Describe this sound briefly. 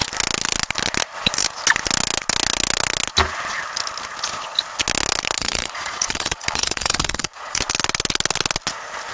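Slip-on exhaust silencer being twisted and worked off the motorcycle's link pipe.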